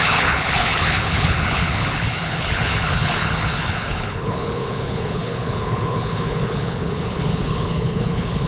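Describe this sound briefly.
Gulfstream business jet's turbofan engines running as it taxis.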